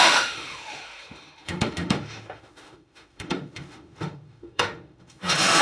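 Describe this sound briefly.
An 18-volt cordless angle grinder cutting into the rusty steel battery tray in several runs, its motor pitch sagging under load and winding down each time it is released. Between runs there are short clicks and knocks.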